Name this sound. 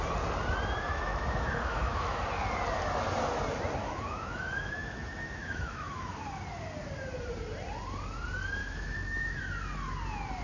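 siren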